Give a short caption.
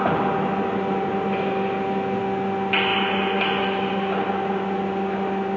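Steady electrical hum with a few metal knocks as the compressed-air wax cannon is worked at its breech.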